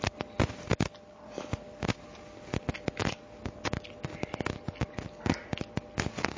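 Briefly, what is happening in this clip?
Close-miked eating sounds: irregular wet clicks and smacks of chewing and fingers mixing rice and curry on a plate, over a faint steady hum.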